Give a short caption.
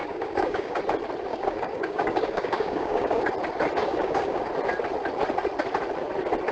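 Train running.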